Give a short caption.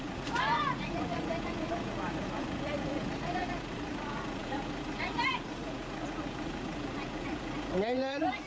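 Several people's voices talking and calling out in overlapping snatches, over the steady low hum of a Toyota Hiace minivan's engine idling.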